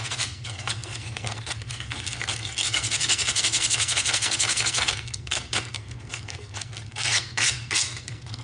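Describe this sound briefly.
Hand sanding the edges of pine boards with a piece of 100-grit sandpaper in fast back-and-forth strokes.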